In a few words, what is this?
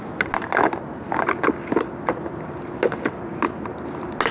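clicks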